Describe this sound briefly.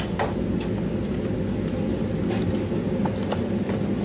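Steady low hum of restaurant kitchen machinery.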